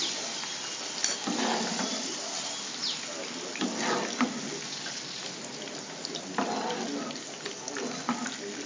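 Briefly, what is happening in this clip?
Hot oil in a frying pan sizzling and crackling as fried shallots and chilies are lifted out with a wire-mesh strainer, with a light metal clink now and then as the strainer knocks against the metal skimmer. The sizzle fades slowly, the flame under the pan having been turned off.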